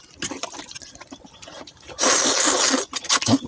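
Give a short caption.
Eating noodle soup.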